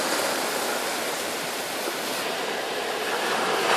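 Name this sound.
surf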